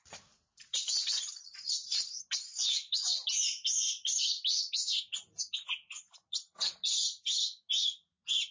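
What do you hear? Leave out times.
Infant long-tailed macaque screaming in distress during weaning.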